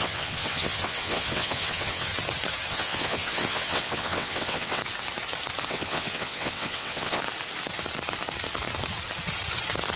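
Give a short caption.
Steady heavy rain falling through forest foliage, a dense, even patter of drops on leaves.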